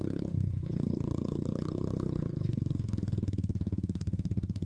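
Motorcycle engine running on a rough dirt road. Its revs drop about halfway through and settle to a slower, lumpier beat.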